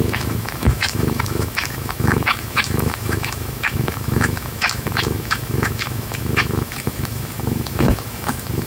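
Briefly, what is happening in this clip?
Cat suckling on a fleece blanket the way a kitten nurses.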